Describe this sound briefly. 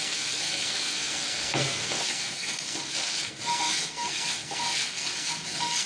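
Chopped onions sizzling as they fry in a hot pan, with a steady hiss throughout.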